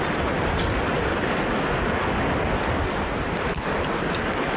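Small campfire of driftwood kindling crackling faintly over a steady background rush, with one sharp crack about three-quarters of the way through.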